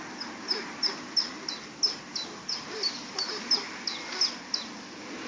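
A bird calling: a run of short, sharp, high notes, each falling in pitch, repeated about three times a second for some four seconds, then stopping.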